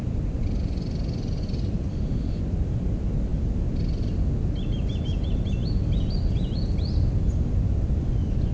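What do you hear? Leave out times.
Steady low outdoor rumble with small birds chirping and trilling now and then throughout.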